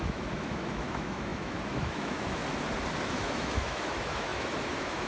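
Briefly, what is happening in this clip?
Steady rushing of a fast mountain river running over stones, swollen with snowmelt.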